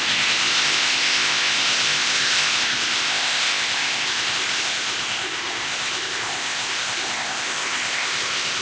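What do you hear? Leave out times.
HO-scale model trains running on the layout: a steady rolling hiss of small metal wheels on the rails and the whir of the locomotive motors.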